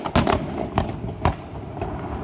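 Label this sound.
fireworks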